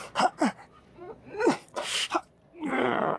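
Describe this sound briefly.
A man grunting and blowing out hard breaths under strain while rowing a plate-loaded T-bar row.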